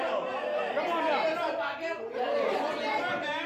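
Several people talking at once: overlapping chatter among a gathered crowd, with no single clear voice.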